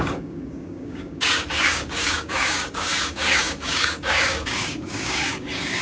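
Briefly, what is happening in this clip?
Hand work on a wooden axe handle clamped in a bench vise: a steady low scraping.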